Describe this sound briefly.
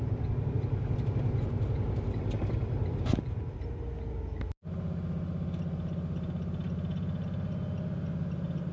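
Semi-truck engine running as it drives, a steady low drone whose pitch shifts up and down several times.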